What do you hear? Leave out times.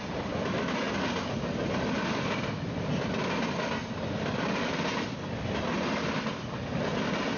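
Loud freight train of covered hopper cars passing.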